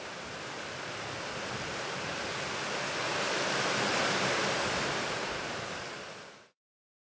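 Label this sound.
surf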